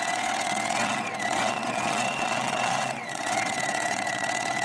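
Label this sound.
tractor engine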